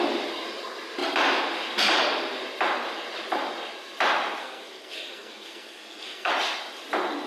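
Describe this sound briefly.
Kitchen work on the counter.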